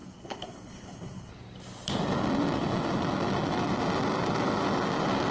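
Soda-can-shaped butane jet torch lighter: after a faint click or two, a sharp ignition click about one and a half seconds in, then the steady hiss of the lit jet flame.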